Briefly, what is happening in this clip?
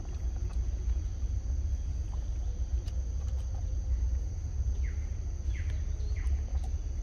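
Outdoor forest ambience: insects drone steadily at a high pitch over a low steady rumble.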